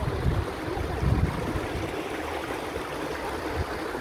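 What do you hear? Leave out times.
Small mountain stream running over rocks and spilling down a little cascade, a steady rush of water.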